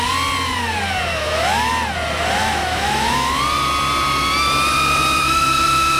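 Brushless motors and propellers of an Eachine Martian II FPV quadcopter whining in flight, the pitch rising and falling with the throttle. It climbs to a high steady whine held for about three seconds, then drops near the end. Wind buffets the camera's uncovered microphone.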